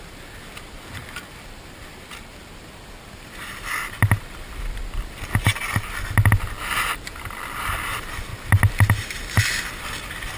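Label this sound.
ski gear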